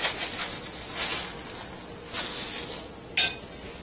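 A paper napkin rustles in three short bursts as hands are wiped. Then a metal fork clinks once against a glass plate with a brief ringing, about three and a half seconds in, and a smaller tap follows near the end.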